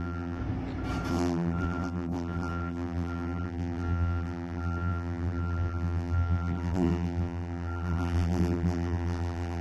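Reversing alarm on a new Oshkosh fire truck beeping about twice a second over its running diesel engine while it backs up under a guide's hand signals; the beeping stops about three quarters of the way in, with one last beep a second later. A few dull knocks are heard over the engine.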